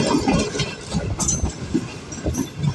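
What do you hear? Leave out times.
Green Line Express passenger coaches rolling slowly past, with a low rumble and irregular clicking and clattering from their wheels on the track.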